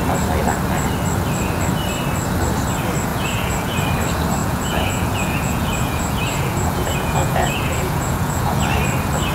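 Outdoor dawn ambience: a bird calling over and over in short chirps, over a steady low rumble, with a faint high ticking repeating about three times a second.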